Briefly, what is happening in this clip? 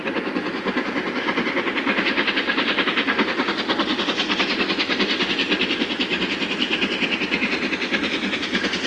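Southern Railway Battle of Britain class steam locomotive 34067 Tangmere working hard, its rapid exhaust beats growing steadily louder as it approaches.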